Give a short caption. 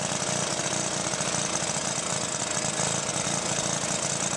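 Old cast-iron Briggs & Stratton single-cylinder four-stroke engine, fitted with a glass see-through head, running steadily with a rapid, even firing beat.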